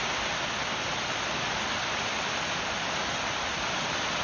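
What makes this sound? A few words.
rain and floodwater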